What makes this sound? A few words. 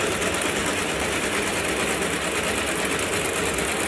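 machine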